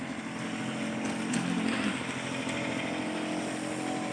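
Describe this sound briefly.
Battery-powered backpack sprayer's pump motor running steadily, with a steady hum and the hiss of pesticide spray from the lance.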